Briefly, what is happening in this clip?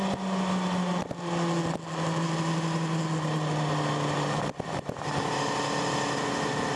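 Sport motorcycle engine at speed, heard from on board with wind rushing past.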